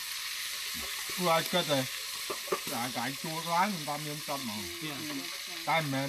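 People talking, over a steady hiss of food frying on a camp stove.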